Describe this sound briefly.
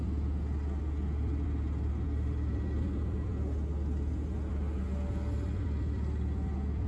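Sumitomo HA45W asphalt finisher's diesel engine running steadily.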